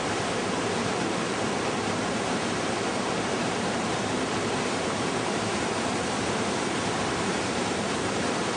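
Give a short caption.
The Rhine Falls heard up close.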